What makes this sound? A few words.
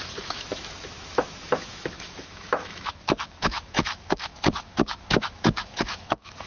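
sticks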